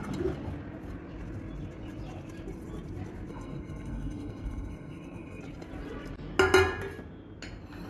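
Silicone pastry brush rubbing oil around the inside of an aluminium cake tin, a soft steady scrubbing. About six and a half seconds in comes a loud metallic clank, then a smaller knock.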